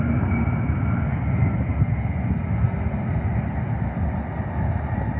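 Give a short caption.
AVE S-100 high-speed train passing on a viaduct.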